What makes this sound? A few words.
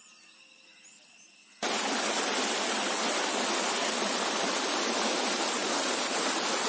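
waterfall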